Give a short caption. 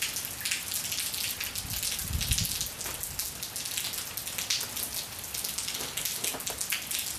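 Steady rain falling outside, a dense hiss full of small drop ticks.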